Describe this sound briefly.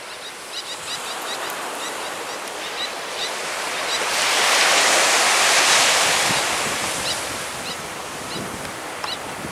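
Surf washing onto the beach, swelling and fading slowly, with wind on the microphone.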